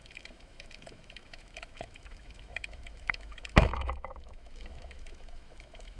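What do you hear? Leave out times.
Underwater sound picked up by a camera mounted on a speargun.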